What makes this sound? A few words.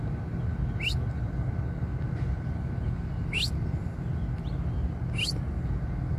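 finch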